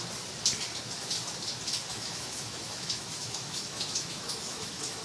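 Steady rain falling, with irregular sharper drops landing a few times a second.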